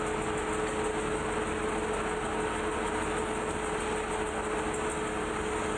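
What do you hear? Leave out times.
Metal-spinning lathe running at speed while a large sheet-metal disc is worked with a long lever tool. It makes a steady, loud machine drone with a held hum over a dense rushing noise.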